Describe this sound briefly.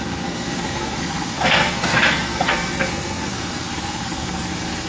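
An engine idling steadily.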